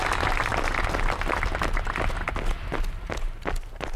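Quick, irregular running footsteps that grow steadily fainter as they fade out.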